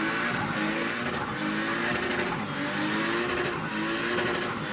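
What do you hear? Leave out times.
A car doing a burnout.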